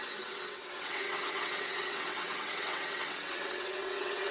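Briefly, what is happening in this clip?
Electric drill motor driving a homemade wood lathe, running steadily with a whine as it spins a wooden spindle.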